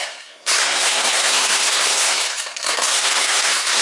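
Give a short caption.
Sealed plastic bags full of LEGO pieces crinkling as they are picked up and moved by hand.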